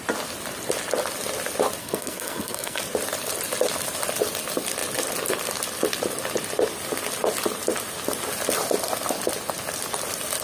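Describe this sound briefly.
Finely chopped herbs sizzling in oil in a non-stick frying pan, with a wooden spatula scraping and knocking against the pan as they are stirred.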